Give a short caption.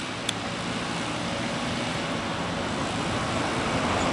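A motor vehicle passing on the road.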